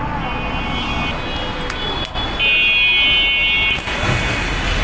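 Street traffic with a vehicle horn: fainter horn tones from about half a second in, then one loud steady horn blast of about a second and a half, ending about four seconds in.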